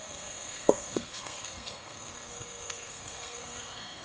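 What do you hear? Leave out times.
Outdoor rural ambience: a steady high-pitched insect drone with many short, repeated chirps, broken by a few sharp knocks.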